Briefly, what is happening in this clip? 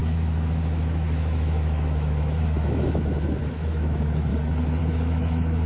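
Komatsu D51 bulldozer's diesel engine running steadily, its pitch dipping and rising again several times.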